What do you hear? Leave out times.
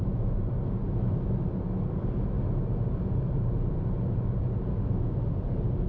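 Steady low rumble of a car cruising at highway speed, heard from inside the cabin: road and tyre noise with the engine underneath.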